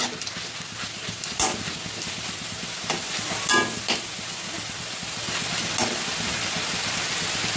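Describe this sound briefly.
Steel spatula stirring leafy greens in a stainless-steel wok over a steady frying sizzle.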